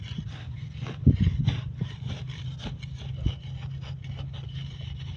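A ramba (Punjabi hand hoe) scraping and chopping through dry, cloddy soil while weeding, in irregular scrapes with a couple of sharper knocks, about a second and a half and three and a half seconds in. A steady low hum runs underneath.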